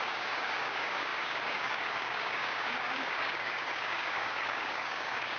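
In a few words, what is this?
audience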